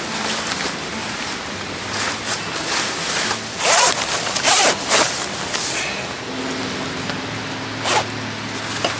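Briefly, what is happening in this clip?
Rain gear rustling and zippers being pulled as rain pants, a rain jacket and a backpack are put on, with a few sharp clicks along the way.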